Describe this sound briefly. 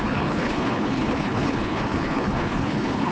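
Large drum shop fan running steadily.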